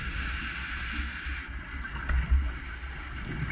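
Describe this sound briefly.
Scuba diver breathing through a regulator underwater.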